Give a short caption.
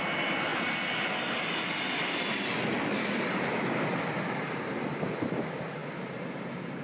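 Boeing 777 passing low overhead on final approach.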